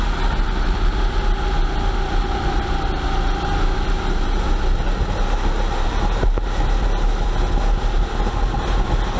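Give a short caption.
Go-kart engine running at racing speed, its pitch slowly rising and falling as the revs change through the corners, over a steady low rumble.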